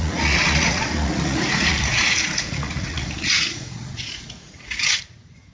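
A plastic seed packet crinkling as kangkung seeds are shaken out onto wet tissue, over a low rumble of handling. Two sharp clicks come near the end, about a second and a half apart.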